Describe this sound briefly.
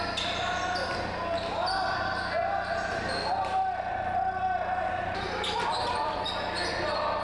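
A basketball bouncing on a hardwood gym floor, with voices throughout, in a large sports hall.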